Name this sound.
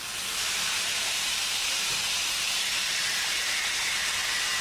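hiss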